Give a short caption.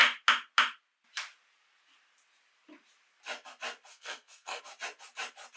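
Flush-cut handsaw cutting protruding 8 mm wooden dowels flush with a teak frame: two runs of quick, short saw strokes.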